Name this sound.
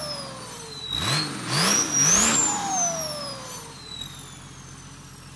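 turbocharger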